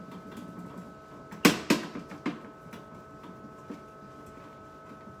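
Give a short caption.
Scattered knocks and clatter of items and plastic door shelves being handled in an open refrigerator, with a few sharper knocks standing out, over a steady high hum.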